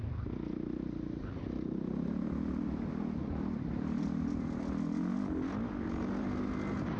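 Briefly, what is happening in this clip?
Dirt bike engine running hard on a motocross lap, its revs rising and falling again and again as the rider works the throttle and gears.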